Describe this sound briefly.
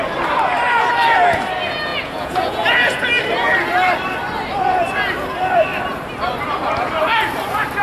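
Indistinct shouting from football players and spectators around the pitch, voices calling out in clusters over open-air background noise.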